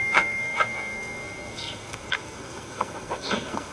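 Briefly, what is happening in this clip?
Scattered clicks and knocks of parts being handled and unfastened in an engine bay, with a small bird chirping over and over in the background.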